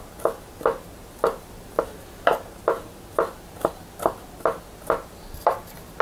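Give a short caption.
Chef's knife mincing fresh herb leaves and garlic.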